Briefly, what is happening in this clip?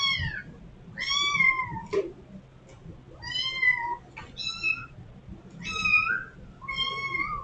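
Kitten meowing loudly over and over.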